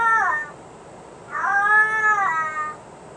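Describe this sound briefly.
A cat meowing over and over.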